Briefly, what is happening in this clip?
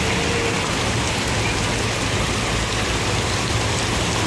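Torrential rain at black-rainstorm-warning strength pouring steadily onto a flooded road and pavement.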